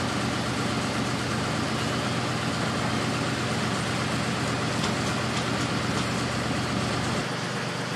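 An engine idling steadily, with an even low hum. The deepest part of the rumble drops away abruptly about seven seconds in.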